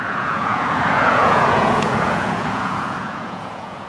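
A vehicle passing by: a broad rushing noise that swells to a peak about one and a half seconds in, then fades away.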